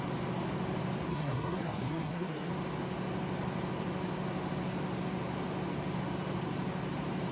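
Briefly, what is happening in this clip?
Sawmill engine running steadily.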